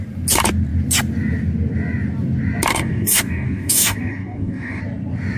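A puppy licking a hard lollipop: a handful of sharp, wet smacking clicks in two short clusters, the loudest near the start and around three to four seconds in.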